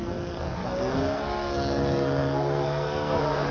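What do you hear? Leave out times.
Propeller and motor of a small RC aerobatic plane in flight.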